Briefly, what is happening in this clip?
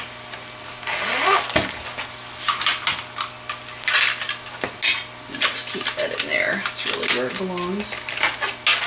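Art supplies being packed into a zippered sketch-kit case with mesh netting pockets: scattered clicks, taps and rustles as pencils and small containers are handled and pushed into place, with a few sharper clacks.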